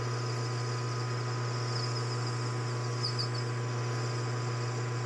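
Metal lathe running with a steady motor hum while a parting tool cuts into the spinning workpiece, giving a continuous high hiss of the cut.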